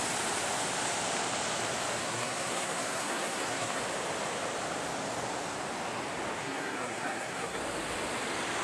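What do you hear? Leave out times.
Steady rushing of a river running high after heavy rain, its water spilling over a series of low weirs.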